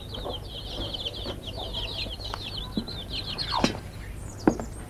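Birds chirping in a dense, continuous stream of short, high, falling peeps that thins out after about four seconds. A couple of sharp knocks come near the end.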